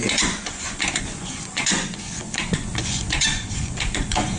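Hand ratchet clicking in short, irregular strokes as a bolt is turned at the transmission mount.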